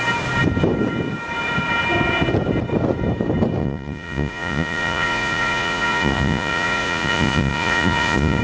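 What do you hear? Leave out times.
Strong gusty wind buffeting the microphone, with a steady high-pitched alarm-like tone held throughout that does not rise or fall.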